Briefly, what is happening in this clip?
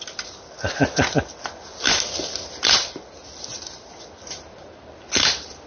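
Becker BK9 chopping knife striking a dead treetop and snapping off dry branches.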